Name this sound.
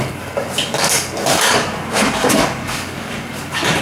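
plastic packaging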